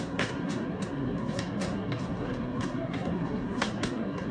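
A deck of tarot cards being shuffled overhand in the hands: a quick string of short, crisp card flicks, about four or five a second, over a faint steady hum.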